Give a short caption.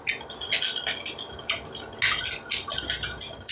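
Beef rib meat sizzling and crackling on a hot iron griddle: a dense run of small wet pops, swelling into louder hissing spells now and then.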